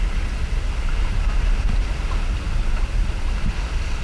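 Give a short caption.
Steady low rumble of a small motorboat under way on open sea, with wind buffeting the microphone.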